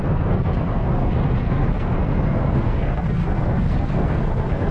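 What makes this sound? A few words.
motorcycle engine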